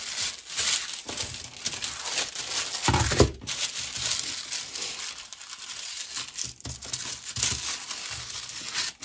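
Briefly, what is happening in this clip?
Tissue paper rustling and crinkling as it is smoothed and folded by hand around an object being wrapped.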